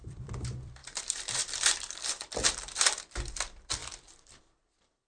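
A Panini Donruss basketball card pack's wrapper being pulled apart and crumpled in the hand: a run of crinkling and crackling with a few sharper crackles, stopping near the end.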